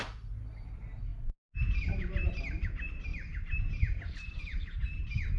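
A small bird calling in a rapid series of short, falling chirps, about three a second, over a low outdoor rumble.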